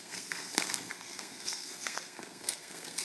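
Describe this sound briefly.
A bulldog nosing and biting at a gift-wrapped package, crinkling and tearing the wrapping paper in short, irregular rustles.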